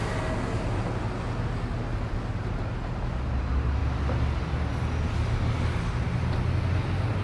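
Steady city traffic noise, the hum of passing cars, with a low rumble that swells about halfway through.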